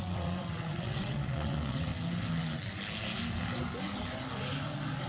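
Several demolition derby compact cars' engines running loud together, revving up and down as they spin their wheels and push in the dirt arena.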